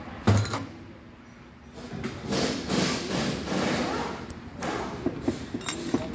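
Metal engine parts handled on a metal workbench: one sharp knock under half a second in, then rubbing and a run of light metallic clicks as worn bearing shells are picked up and turned over.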